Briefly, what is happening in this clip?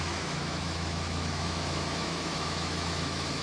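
Steady, unbroken engine noise of concrete-finishing machinery: the small petrol engines of walk-behind and ride-on power trowels running continuously, with a concrete mixer truck's engine running behind them.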